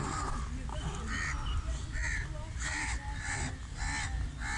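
Repeated harsh animal calls, evenly spaced at about three every two seconds.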